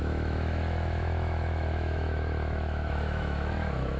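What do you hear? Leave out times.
Motorcycle engine running steadily while riding a dirt track, heard from on the bike, its pitch shifting a few times.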